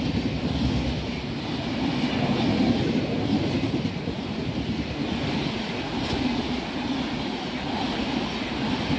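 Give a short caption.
A train passing at speed: the cars rumble by with wheels clattering over the rail joints.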